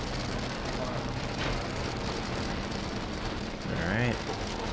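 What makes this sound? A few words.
rocket engine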